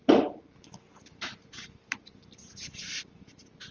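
Trading cards being handled on a table: several soft, short slides and scrapes of cardboard cards set down on a stack. Just after the start comes one short, louder breathy sound.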